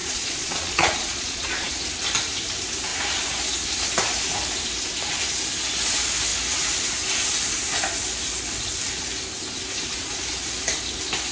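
Food sizzling steadily in a frying pan, with a few short, light knocks of kitchen utensils or dishes.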